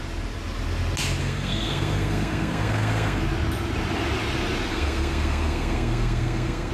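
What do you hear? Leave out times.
Demo sound played through a stereo amplifier's speakers.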